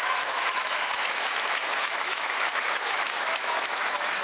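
Audience applauding steadily, a dense crackle of many hands clapping.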